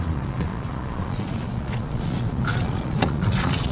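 A sea robin being cleaned with a fillet knife on a wooden table: a run of short scraping and cutting sounds from the blade and the fish's skin and flesh, with a sharp click about three seconds in.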